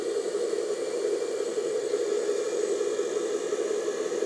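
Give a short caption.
1/14 scale RC hydraulic dump truck raising its tipper bed: the brushless-motor hydraulic pump runs steadily, mixed with the truck's sound-module engine noise.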